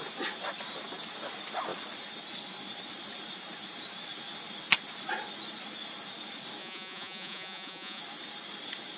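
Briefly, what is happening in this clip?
Steady chorus of insects chirping, high-pitched and continuous, with a few scattered knocks and clicks now and then.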